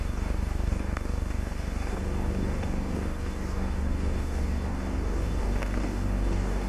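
Steady low electrical hum with hiss and a few faint clicks: the noise of an old film soundtrack. Its pitch pattern shifts slightly about two seconds in and again about halfway through.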